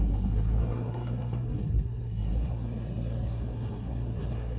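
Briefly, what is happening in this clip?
Heavy diesel earth-moving machinery running steadily, its engine rising and falling a little under load, with occasional short squeaks and clanks.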